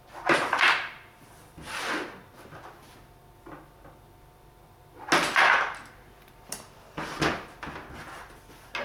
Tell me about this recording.
Two guys playing bob at Krogerup Højskole